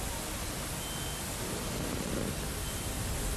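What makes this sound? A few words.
fire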